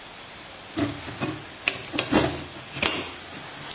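A hand tube cutter turned around 3/4-inch copper tubing, its cutting wheel working into the pipe. After a quiet first second there are about two seconds of irregular metal clicks and knocks.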